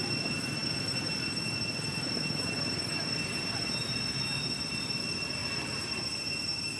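A steady, high-pitched whine held at one pitch over a constant low rumbling background, unchanging throughout.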